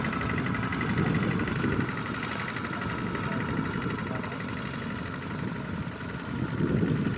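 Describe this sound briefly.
Single-cylinder diesel engines of Kubota two-wheel walking tractors running as they pull loaded trailers.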